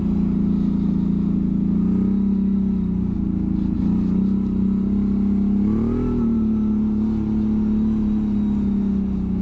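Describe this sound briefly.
Can-Am Outlander 1000's V-twin engine running at a steady working pitch as the tracked ATV pulls through deep snow, with four brief rises in revs along the way.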